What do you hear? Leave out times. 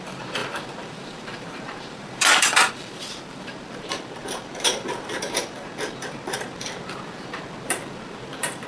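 Screwdriver working the needle-plate screws of a Butterfly sewing machine, metal tool against metal parts: scattered light clicks.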